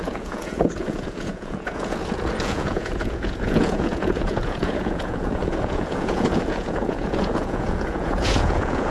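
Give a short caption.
Mountain bike riding down a rocky trail: tyres crunching over stones, with frequent knocks and rattles from the bike, and wind buffeting the microphone.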